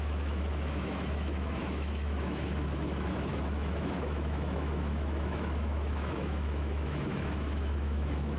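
Passenger train coaches rolling slowly past with a steady low rumble.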